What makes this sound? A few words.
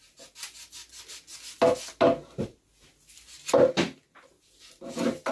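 knife whittling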